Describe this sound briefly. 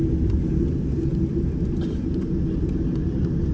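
Steady low rumble inside the cabin of a Boeing 747-8 rolling out on the runway after landing and turning off to taxi, with its engines at low thrust and a steady low hum.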